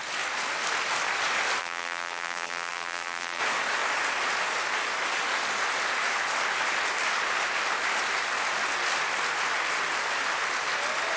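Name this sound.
applause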